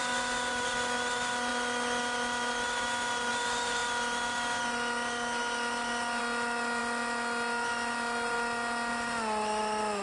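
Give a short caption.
Radio-controlled flying wing's motor and propeller heard from on board.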